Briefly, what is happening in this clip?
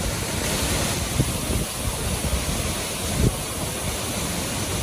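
Fukiware Falls, a wide curtain waterfall about 7 m high and 30 m across, pouring over rock in a steady, powerful rush of water heard up close.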